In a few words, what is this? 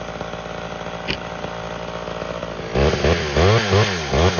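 chainsaw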